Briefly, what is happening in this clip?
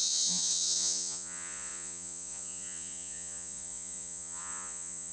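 Steady high-pitched chorus of insects buzzing.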